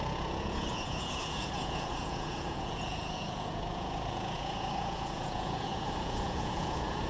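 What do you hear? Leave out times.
Go-kart engine running hard through laps, its pitch climbing as it accelerates and dropping each time the throttle comes off for a corner.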